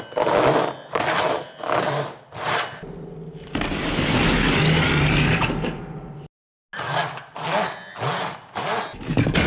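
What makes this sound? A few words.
crosscut saw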